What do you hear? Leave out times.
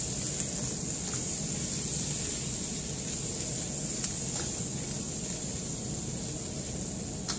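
Fried chicken wings and chopped vegetables sizzling in a wok as they are stir-fried with a spatula, with a few light clicks of the spatula against the pan.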